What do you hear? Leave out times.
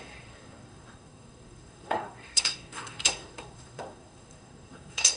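Hydraulic bottle jack being pumped with its steel handle, the handle clicking and clinking in its socket.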